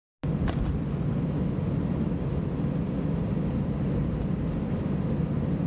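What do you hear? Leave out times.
Cabin noise of an Airbus A320-200 taxiing: a steady low drone from the idling jet engines and the rolling airframe, with a strong low hum.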